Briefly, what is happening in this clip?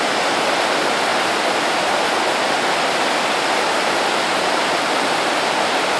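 River rapids rushing over rock ledges.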